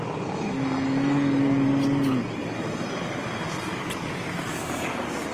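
Street traffic noise: a steady wash of passing vehicles. About half a second in, a low steady drone starts and holds for nearly two seconds before dropping away.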